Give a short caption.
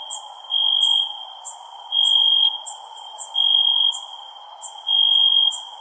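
Crickets chirping at night.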